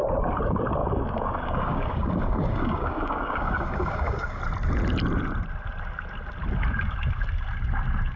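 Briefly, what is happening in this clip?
Underwater sound picked up through an action camera's housing: muffled, continuous gurgling and rushing water, with a few brief louder knocks.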